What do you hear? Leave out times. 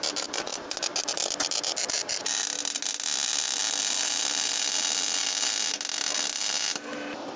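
Gas MIG welder arc crackling and hissing in repeated short bursts, stitch-welding a steel repair patch.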